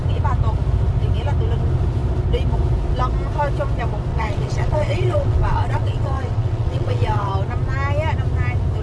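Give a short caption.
A woman talking over the steady low rumble of tyre and road noise inside an electric car's cabin at motorway speed, with no engine note under it.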